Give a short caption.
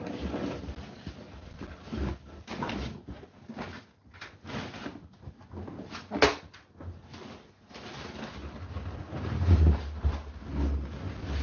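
Whirlpool WFO3P33DLXUK dishwasher door being opened after its cycle has ended.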